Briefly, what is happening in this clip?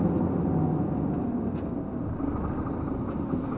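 Swiss Army IVECO 6x6 truck driving uphill loaded to about 19 tonnes, its diesel engine running steadily under the road noise.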